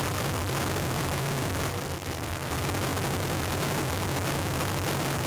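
A diamond-shaped firework set piece burning: a loud, steady roar of fountain fireworks with faint crackle, so loud that it overloads the microphone.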